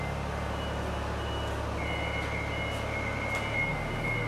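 Construction machine's engine running with a steady low drone and its backup alarm beeping over it in short, evenly spaced beeps. A steady high whine joins about two seconds in.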